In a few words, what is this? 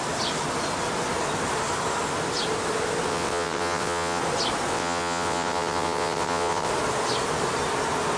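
insect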